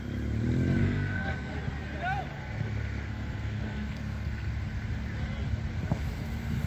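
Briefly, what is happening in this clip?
Distant shouts and calls of youth football players across the pitch, over a low, fluctuating rumble of wind on the phone's microphone.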